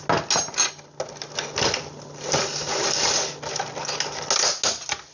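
Clear plastic egg carton being opened and handled: a string of sharp plastic clicks and crackles, with a longer crinkling stretch around the middle and a few loud snaps near the end.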